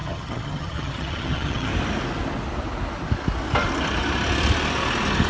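Low rumble with wind buffeting the microphone; about three and a half seconds in, a steady hiss sets in suddenly, as of a road vehicle passing close by.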